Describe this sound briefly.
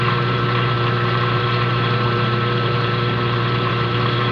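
Aquarium pump humming steadily: a low electrical drone with a few fixed higher tones over a faint hiss, unchanging throughout.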